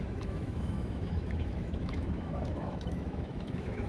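Porous ceramic bio-rings, canister-filter media, rubbed and swished by hand in a bucket of water: light sloshing with scattered small clicks of ceramic on ceramic, over a steady low rumble.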